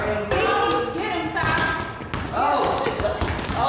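Basketball being dribbled on a concrete court floor, a series of sharp bounces under voices talking and calling out.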